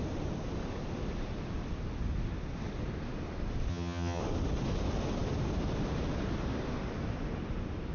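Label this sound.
surf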